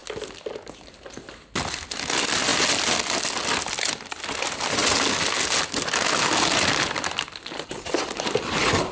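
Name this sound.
plastic bag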